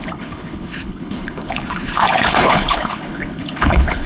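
People wading through a shallow stream: water splashing and sloshing around their legs, loudest about two and a half seconds in, over the stream's steady trickle. A dull bump comes just before the end.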